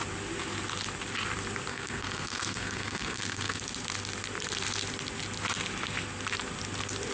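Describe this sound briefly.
Flaky, layered baked crust of a meat-and-onion samsa crackling and crunching as it is torn open by hand.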